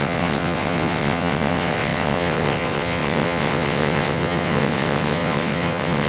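Kubota DC95 combine harvester's diesel engine and machinery running steadily under load as it cuts standing rice: a continuous mechanical drone.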